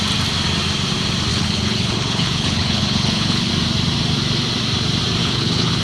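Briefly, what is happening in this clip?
Steady low mechanical hum, like a running engine or motor, holding even throughout.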